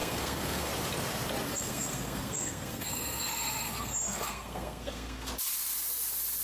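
Botchan train's diesel-powered replica steam locomotive moving slowly at low speed: a low engine and rail rumble with a few brief high squeals. About five and a half seconds in, a sudden loud, steady hiss takes over.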